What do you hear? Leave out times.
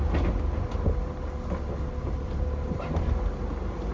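Off-road vehicle driving down a rough dirt trail, heard from inside the cabin: a steady low engine rumble with a faint steady hum, and scattered knocks and rattles as the vehicle bounces over the ground.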